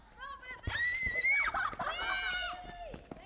Children playing football in their school : l'école du Neufbois.